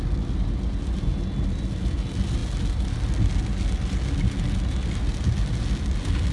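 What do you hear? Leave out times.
Road and wind noise inside a moving car: a loud, steady low rumble.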